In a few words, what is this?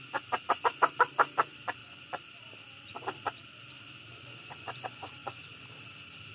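hen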